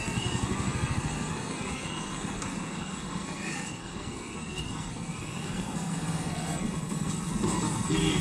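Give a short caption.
Road traffic crossing a level crossing.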